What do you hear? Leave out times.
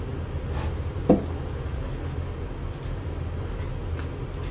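Hands handling and folding small pieces of white card on a tabletop: faint rubbing and light clicks.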